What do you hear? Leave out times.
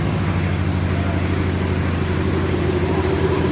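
Steady low machine hum.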